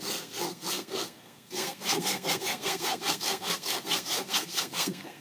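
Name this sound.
saw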